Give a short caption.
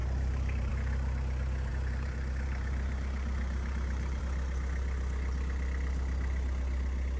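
Toyota Carina's 2.0 L 2C-T four-cylinder turbo-diesel idling steadily.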